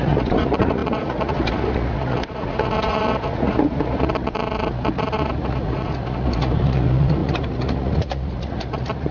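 A 4x4's engine running as it drives over a rough, unsurfaced lane, heard from inside the cab, with the body knocking and rattling over the bumps. A brief held tone with overtones sounds about two and a half seconds in.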